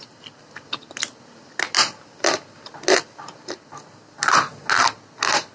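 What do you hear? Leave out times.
Slate pencil pieces being chewed and crunched between the teeth close to the microphone: irregular sharp crunches and clicks.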